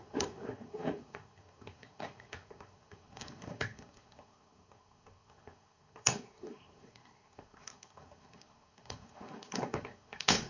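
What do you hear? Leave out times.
Plastic K'nex rods and connectors clicking and rattling as they are handled and snapped together.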